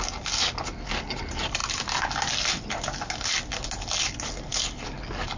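Close-miked chewing of a mouthful of food: irregular crisp crunches and wet mouth clicks, several a second.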